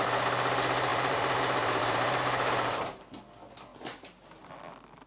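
Domestic sewing machine running steadily, stitching a seam through a pair of quilting fabric squares, then stopping abruptly about three seconds in. Faint clicks and rustling of fabric being handled follow.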